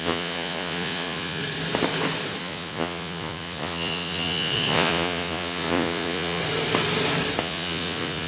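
Outdoor night ambience: a steady low hum under a haze of noise, with scattered sharp clicks and a brief high whistle about four seconds in.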